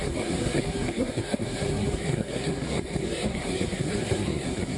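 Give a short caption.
Outboard motor running steadily, pushing a small aluminium skiff along under way.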